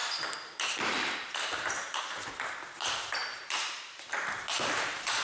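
Table tennis rally: the celluloid ball clicking sharply off rubber-covered bats and the table in a quick back-and-forth, about two hits a second, echoing in the hall.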